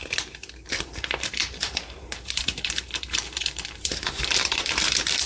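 Plastic sachet of liquid glitter crinkling as it is squeezed and pressed between the fingers to push out the last of the liquid, a run of small crackles that comes thicker and louder near the end.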